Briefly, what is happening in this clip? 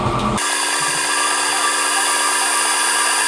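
Metal lathe running and spinning a shaft in its chuck.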